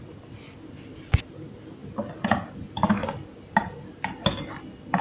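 Metal spoon stirring milk into mashed-banana batter in a stainless steel bowl, clinking and scraping against the bowl's side several times a second from about one and a half seconds in, after a single sharp tap.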